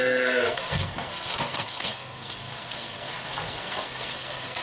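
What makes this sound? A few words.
calf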